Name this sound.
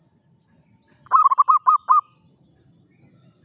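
zebra dove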